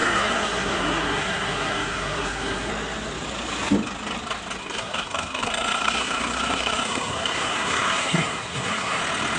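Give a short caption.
Tata 407 light truck's diesel engine running steadily as the truck crawls along a muddy, rutted road.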